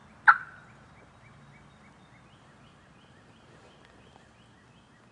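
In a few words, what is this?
wild turkey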